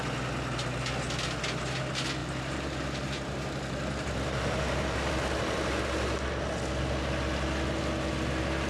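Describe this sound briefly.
Barley pouring from a grain elevator spout onto a pile, with the elevator machinery running.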